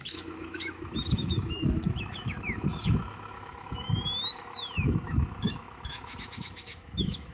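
A forklift's engine running with a steady hum and low rumble as it drives. Birds chirp a few short calls over it.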